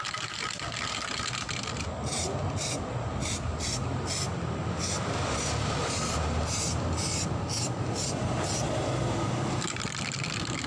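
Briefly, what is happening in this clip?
Samurai aerosol spray can hissing in many short bursts as primer is sprayed onto an alloy wheel.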